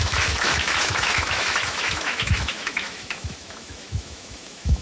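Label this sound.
applause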